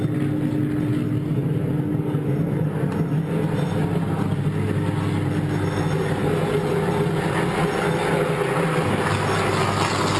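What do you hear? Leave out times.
Sustained electrical arc in a high-voltage switchgear cell.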